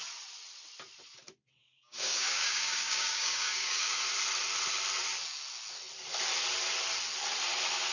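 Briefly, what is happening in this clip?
Corded electric jigsaw cutting through wooden boards, its motor buzz and blade rasp running in several long passes.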